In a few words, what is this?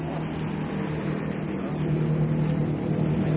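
vehicle engine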